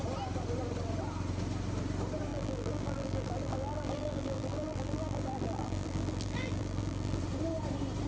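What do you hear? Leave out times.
Motorcycle engines running steadily behind racing bullock carts, under many voices shouting and calling.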